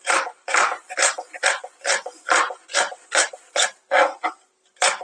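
Knife finely dicing a kapia red pepper on a cutting board: even chops at about two and a half a second, with a short pause a little past the middle.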